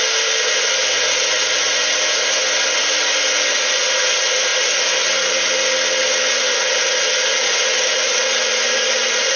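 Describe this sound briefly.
Clockwork motor of a Hornby Meccano No. 4 tinplate boat released and running unloaded, its propeller spinning in air: a loud, steady whirr of spring-driven gearing that starts suddenly.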